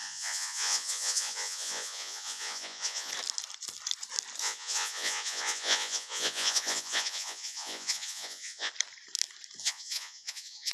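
Dogue de Bordeaux mastiffs panting close by, with irregular crunching steps on a gravel track.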